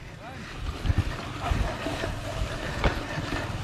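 Wind rumbling on the microphone as a bicycle is ridden over a bumpy grass field, with the bike knocking and rattling over the bumps, a few sharper knocks among them.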